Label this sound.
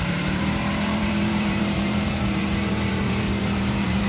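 car engine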